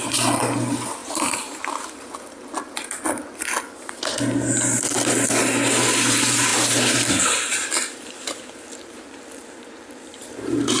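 Crunching and crinkling from a bag of Ding Dong snack mix, in three stretches of two to three seconds each with quieter gaps between.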